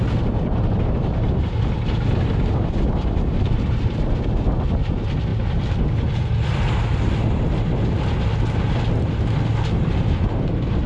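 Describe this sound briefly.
A heavy engine running steadily at a sugarcane loading yard, with wind buffeting the microphone.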